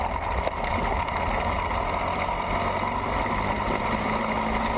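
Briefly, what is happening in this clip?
Racing go-kart engine running at speed on track, a loud continuous drone with only small changes in pitch.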